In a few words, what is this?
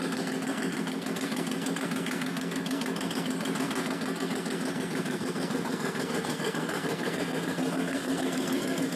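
motorcycle engine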